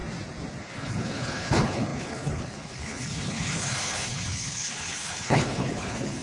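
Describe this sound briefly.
Gas cylinders bursting one after another in a blazing vehicle fire.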